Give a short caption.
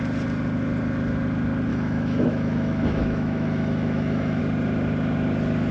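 A steady low machine hum, as from a motor or generator running.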